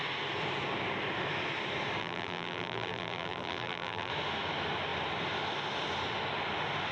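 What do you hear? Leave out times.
Boeing 737-800's CFM56-7B turbofan engines running steadily at idle: a constant jet rush with a faint high whine.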